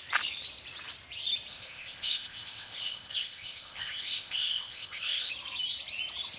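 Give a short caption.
Small birds chirping: many short, high calls overlapping.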